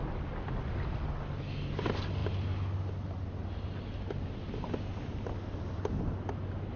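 Wind buffeting the microphone over choppy sea around a kayak, a steady low rumble with water splashing; the audio drops out for an instant near the start.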